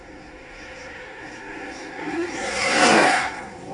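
Traxxas Slash 4x4 brushless RC truck at top speed on a 3S LiPo, its motor and on-board-audio engine sound growing louder as it approaches, passing close by about three seconds in, with the pitch dropping as it goes past.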